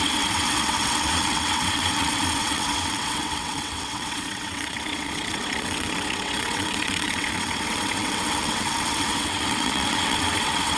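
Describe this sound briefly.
Motorcycle engine running at a steady cruise, heard from the bike's handlebars.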